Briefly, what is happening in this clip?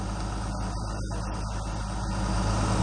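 A crane truck's engine running steadily at idle, a low even hum.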